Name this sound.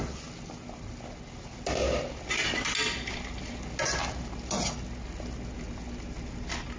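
ladle and pot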